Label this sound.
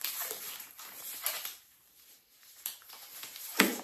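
surgical gloves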